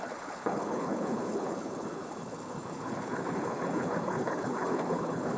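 Boat engine running steadily, starting abruptly about half a second in.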